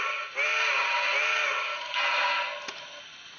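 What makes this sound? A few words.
model train sound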